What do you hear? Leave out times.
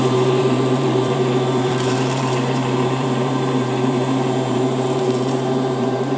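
Battery-powered toy Henry vacuum cleaner's small motor running with a steady hum as its floor tool sucks polystyrene beads off carpet.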